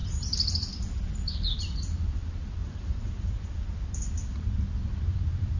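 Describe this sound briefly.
Songbirds chirping and calling.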